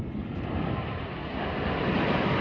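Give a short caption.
Blue Angels F/A-18 jets flying past in formation.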